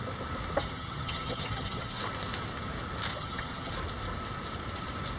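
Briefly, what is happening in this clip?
Bantam chickens, a Mille Fleur d'Uccle hen and a lavender Old English Game rooster, pecking at a hanging corn cob and the leaf-strewn ground: scattered sharp pecks and rustles.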